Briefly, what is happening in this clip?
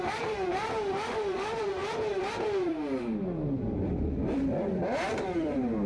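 Sport motorcycle engines revved again and again.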